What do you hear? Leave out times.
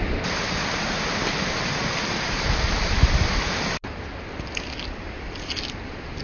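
Outdoor wind noise.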